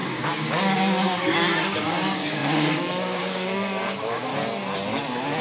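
Several tuned 50cc two-stroke racing moped engines running at high revs together, their overlapping pitches rising and falling as the riders throttle on and off.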